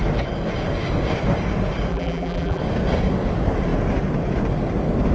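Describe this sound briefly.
New York City subway N train running on the rails: a steady, loud rumble of wheels and car.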